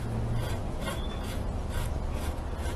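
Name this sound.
nut threading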